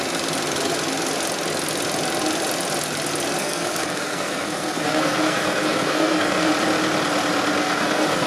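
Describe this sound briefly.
Batter and breading machine running steadily: continuous conveyor and motor noise with a low hum.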